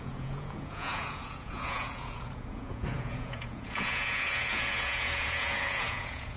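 Hand ratchet wrench clicking in short runs, then a longer, louder run of about two seconds, as bolts on the engine's intake are worked loose; two sharp clicks follow near the end.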